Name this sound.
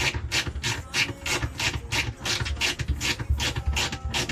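ratchet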